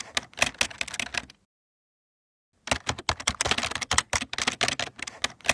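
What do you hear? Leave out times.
Fast typing on a computer keyboard.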